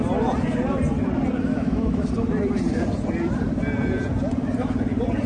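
Motor scooter engine idling steadily, with people talking in the background.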